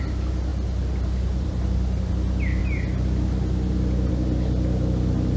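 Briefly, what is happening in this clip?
A steady low droning hum.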